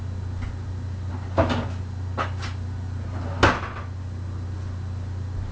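Kitchen things being handled out of view: two sharp knocks about one and a half and three and a half seconds in, the second the louder, with lighter clicks between them, over a steady low hum.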